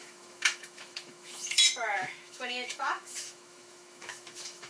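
Iron weight plates being handled on a barbell: a few sharp metallic clinks and knocks, the loudest about one and a half seconds in.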